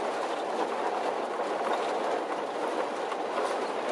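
Steady road and drive noise inside a moving RV's cab, a continuous rushing rumble with faint ticks and rattles running through it.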